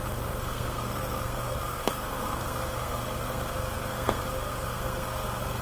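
Steady electrical hum and hiss from a low-quality webcam microphone, with a faint sharp click about every two seconds.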